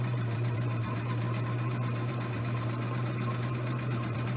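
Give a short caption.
Electric household sewing machine running steadily, stitching through layered cotton fabric to topstitch a seam beside its long edge.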